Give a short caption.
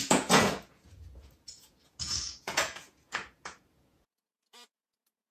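Clattering knocks and rattles as the plastic-framed circuit board of a GM truck instrument cluster is handled, pulled from its housing and set down on a silicone mat.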